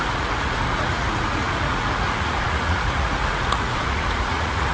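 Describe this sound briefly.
Flowing water rippling and lapping among shoreline stones, a steady even rush with a low rumble underneath.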